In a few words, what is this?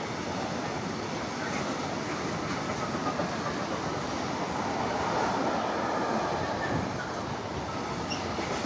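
train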